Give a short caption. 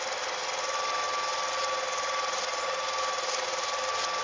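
Home-movie film projector running: a steady, rapid mechanical clatter from the film transport, with a thin whine that comes and goes.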